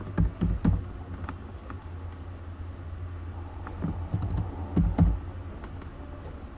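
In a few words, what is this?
keyboard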